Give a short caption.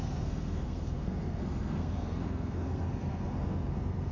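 Auto-rickshaw engine running steadily as it drives along, heard from inside the open-sided cabin, with road, wind and surrounding traffic noise.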